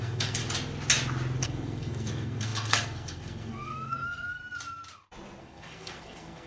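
Sharp metal clicks and clanks of a padlock and wire-mesh gate being worked by hand, over a low hum. About three and a half seconds in, a single drawn-out call that rises slightly and lasts about a second.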